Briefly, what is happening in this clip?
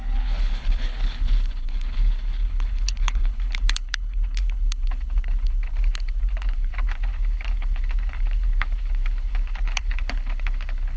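Raindrops tapping irregularly and densely on a rear-mounted car camera, over a steady low rumble from the car.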